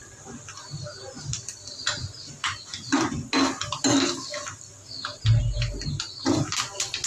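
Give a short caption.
Steel spoon clinking and scraping against a small steel pan while stirring dried red chillies frying in oil. The sound comes as scattered sharp ticks.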